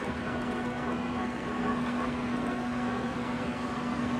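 OMP Prealpine NS-300 gap-bed lathe running with its spindle turning at 210 rpm: a steady hum with one even tone and no knocking or grinding, as the speaker says there is no noise at all in the gearbox or spindle.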